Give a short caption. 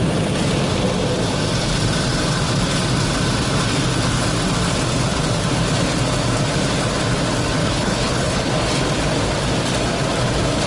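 Automatic car wash heard from inside the car: a steady low rumble of the wash machinery and idling car, with water spray and brushes washing over the windscreen and body.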